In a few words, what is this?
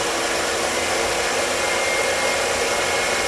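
blender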